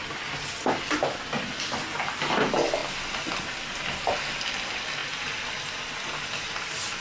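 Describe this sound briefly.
Sliced vegetables frying in oil in a frying pan, a steady sizzle, with a spatula scraping and knocking against the pan as they are stirred, in scattered clicks.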